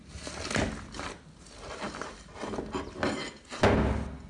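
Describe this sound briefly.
Slime squeezed and pressed by hand.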